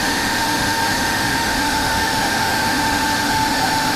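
FPV drone's electric motors and propellers whining at a nearly steady pitch over a strong rushing hiss.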